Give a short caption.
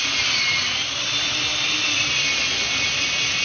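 Chainsaw running at high speed as it cuts into a thick tree trunk, its whine sagging and rising in pitch again and again.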